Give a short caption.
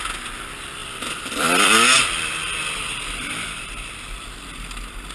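KTM 200 EXC two-stroke dirt bike engine being ridden, revving up and down again and again as the throttle is opened and closed.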